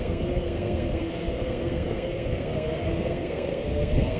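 Segway personal transporter riding along a paved path: a steady motor and gearbox whine over a low rumble.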